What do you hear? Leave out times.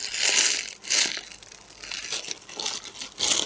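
Clear plastic wrappers on squishy toys crinkling and rustling as the toys are picked up and shifted about in a cardboard box, in irregular bursts with sharp clicks and taps.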